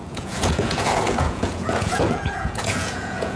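Cardboard shipping box and plastic-wrapped model kit boxes being handled: a run of knocks, scrapes and rustles as the kits are lifted out of the box and set down, with a held pitched tone late on.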